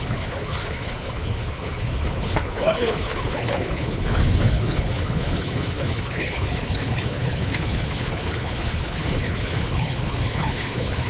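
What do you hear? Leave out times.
Large indoor terminal ambience: a steady low rumble with faint, indistinct distant voices.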